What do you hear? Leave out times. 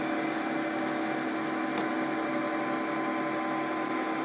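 Stepper motor whining.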